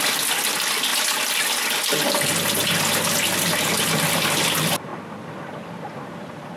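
Water running hard from a tap, a loud even rush that starts abruptly and cuts off suddenly about four and a half seconds in; a low hum joins it about one and a half seconds in. After the cut-off only a quiet steady hiss remains.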